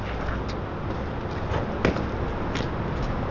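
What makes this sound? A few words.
vehicle engine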